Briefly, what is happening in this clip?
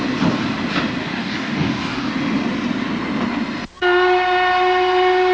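Norfolk & Western 1218, a 2-6-6-4 articulated steam locomotive, blows its steam whistle: a brief toot.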